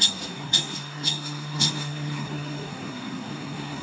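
A bird chirping: short, high chirps about twice a second through the first two seconds. A faint, steady low hum runs under it.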